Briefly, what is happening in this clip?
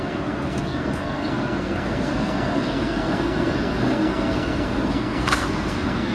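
Steady city street traffic noise.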